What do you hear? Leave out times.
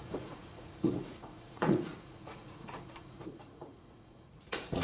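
Soft knocks and footsteps of a man opening a door and walking through the doorway, over a faint steady room hum.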